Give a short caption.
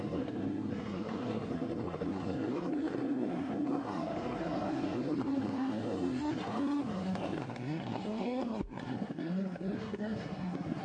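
Audi Quattro rally car's turbocharged five-cylinder engine revving hard, its pitch climbing and dropping again and again.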